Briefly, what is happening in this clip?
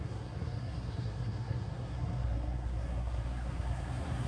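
TransPennine Express diesel multiple unit pulling out of the platform.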